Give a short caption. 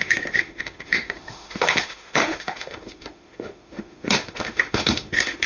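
Hands handling small parts on a table: wires, the plastic vacuum-cleaner housing and switch. The sound is irregular clicks, taps and light plastic clatter.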